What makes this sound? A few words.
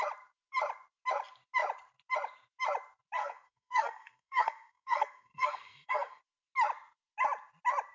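dog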